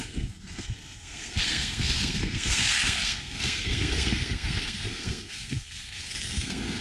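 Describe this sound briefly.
Wind rushing over a moving camera's microphone during a fast snowboard run, with the hiss of snowboard edges scraping and carving through snow. The hiss swells and fades with each turn.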